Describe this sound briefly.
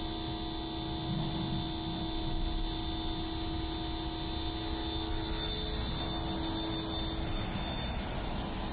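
Ryobi 1800 PSI electric pressure washer running, its motor whining steadily under the hiss of a water jet from a short gun with a 25-degree tip spraying a car's wheel and body.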